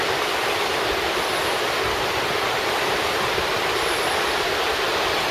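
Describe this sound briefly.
Steady rushing of a river running over shallow rapids.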